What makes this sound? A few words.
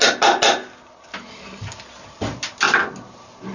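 cooking pot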